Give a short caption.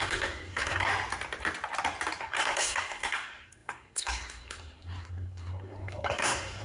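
Plastic toys clattering and rustling as a monkey rummages through a pile of them.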